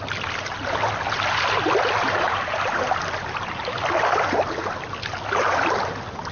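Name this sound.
waves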